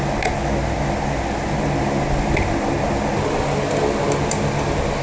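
A few light metallic clicks as an Allen key is worked on the bolts of an office chair's metal seat mechanism, the sharpest about half a second in, over a steady fan-like hum.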